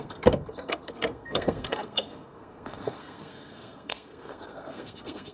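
Keys jangling and a door lock clicking as a glazed door is unlocked and swung open, with a brief high beep about one and a half seconds in and more clicks and footsteps as someone steps in.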